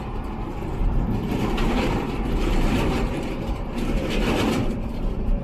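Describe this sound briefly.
Car driving at expressway speed.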